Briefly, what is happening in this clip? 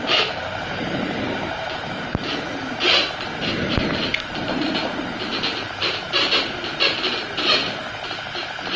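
Homemade Minipulse Plus pulse induction metal detector sounding short, repeated signal bursts as a metal box is moved toward its search coil: the detector is responding to the target.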